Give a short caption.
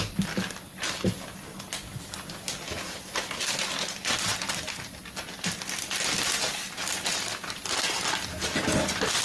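Clear plastic zip-top bag crinkling and rustling as a ball of croissant dough is worked into it and pressed flat by hand.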